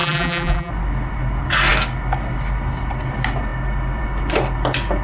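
Hands handling a Logitech MX Master mouse: two short rasping scrapes, then a few sharp clicks.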